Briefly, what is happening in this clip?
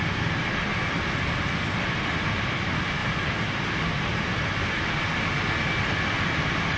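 Metro train car rumbling steadily as it slows to a stop at a station.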